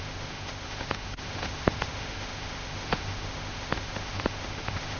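Old-film crackle effect: a steady hiss over a low hum, with scattered sharp pops about once a second, the loudest about two seconds in.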